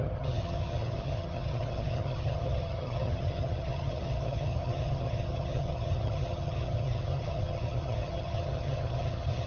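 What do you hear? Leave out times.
A vehicle running.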